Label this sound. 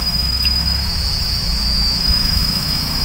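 insect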